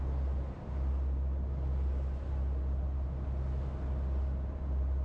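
Tour boat's engine droning steadily at a low pitch under a steady rushing noise, with a brief dip in the drone a little under a second in.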